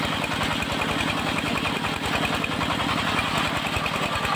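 Engine of a circular-saw sawmill running steadily with a fast, even chugging beat, under a steady rushing noise from the running saw rig.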